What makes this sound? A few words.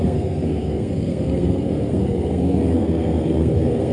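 motorcycle engine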